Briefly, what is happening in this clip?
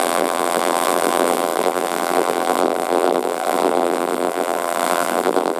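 Loaded Tata tipper truck's diesel engine running under load as it drives through soft sand, with a steady whine that drifts slowly lower in pitch.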